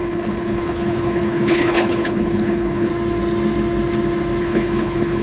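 A steady machine hum throughout, with a short scrape of a wooden spatula stirring vegetables in a frying pan about one and a half seconds in.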